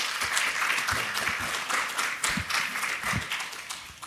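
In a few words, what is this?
applause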